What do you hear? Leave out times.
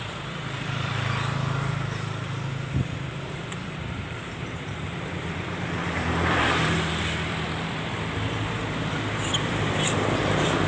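Road traffic: motor vehicles passing on a street, with engine hum and tyre noise that swells and fades several times.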